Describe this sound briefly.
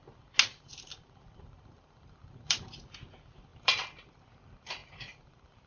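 Dry eucalyptus sticks snapped by hand into kindling for a small wood-burning stove.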